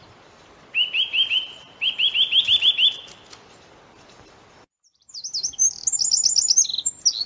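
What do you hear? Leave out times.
Songbirds singing.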